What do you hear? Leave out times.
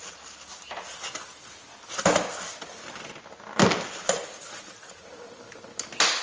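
The Nissan Titan's hard-plastic engine appearance cover being unfastened and worked off by hand.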